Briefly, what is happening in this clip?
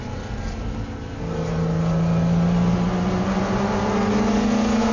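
Porsche race car's engine heard from inside the cockpit, running hard under throttle.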